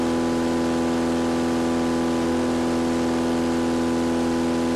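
BMW DTM racing V8 running on an engine test bench, held at one steady speed with an even, unchanging note. The sound cuts off abruptly at the very end.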